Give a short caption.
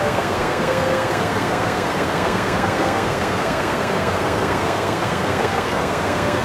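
Steady rushing noise of running water, unchanging throughout, with a few faint short tones scattered through it.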